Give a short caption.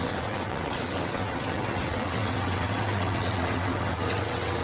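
Slitting-rewinding machine running: a steady motor hum with a low drone and a fainter higher tone over an even whir of rollers and moving web.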